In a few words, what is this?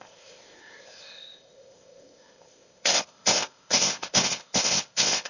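impact wrench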